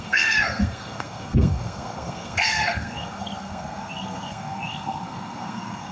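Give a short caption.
Gulls calling over the water.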